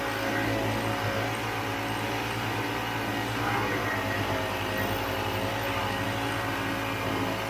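Vintage Ski-Doo snowmobile's two-stroke engine running steadily while the sled is ridden through snow, its note wavering slightly with the throttle.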